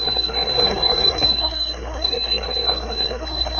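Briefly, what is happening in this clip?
Electric pressure cooker's control panel beeping with each button press as the cooking time is set to 30 minutes on high: two short high beeps.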